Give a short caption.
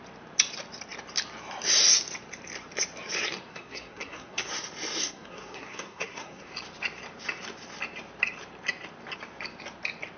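Close-miked mukbang eating of spicy bibim noodles and pan-fried dumplings: steady wet chewing clicks.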